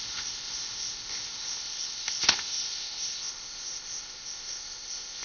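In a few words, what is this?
insect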